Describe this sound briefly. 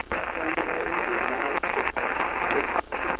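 Weak, garbled automated weather (AWOS) broadcast heard over the aircraft radio in the headsets.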